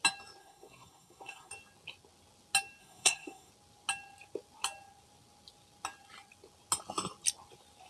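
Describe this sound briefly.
Metal spoon clinking and scraping in a ceramic bowl of chicken porridge, with soft chewing and mouth sounds between. The sharp clicks come at irregular intervals, and some ring briefly.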